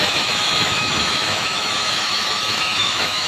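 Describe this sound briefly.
Handheld angle grinder with an abrasive disc grinding steel off the chipped tongue rail of a railway switch, a steady grinding noise over the motor's whine.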